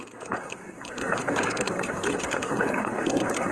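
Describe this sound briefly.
Mountain bike rolling fast over a rocky dirt trail: tyre noise and a steady rattle of chain and frame, with many sharp clacks of parts and stones striking.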